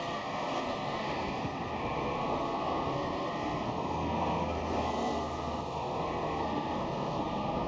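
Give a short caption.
Steady rumbling roar of an airliner's jet engines climbing out after takeoff, heard from the ground.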